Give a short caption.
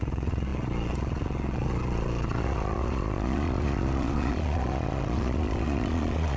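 Yamaha YFZ450R quad's single-cylinder four-stroke engine, heard onboard and running loud throughout.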